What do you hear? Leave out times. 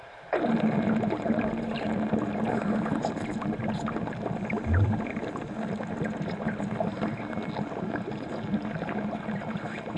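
Underwater wet arc welding.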